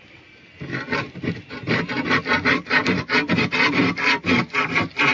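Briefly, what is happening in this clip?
A blade scraping again and again at the burnt fiberglass of a boat hull.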